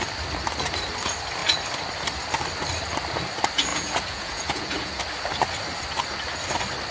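Horse-drawn carriage on the move: hooves clip-clopping in an uneven patter of sharp knocks over a steady low rumble.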